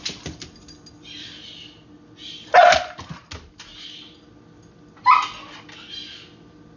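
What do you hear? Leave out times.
A large dog barking at a cat.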